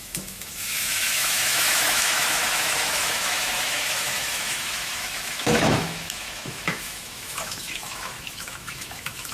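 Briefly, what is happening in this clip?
Braising liquid in a hot skillet of butter-sautéed shallots on an electric stove.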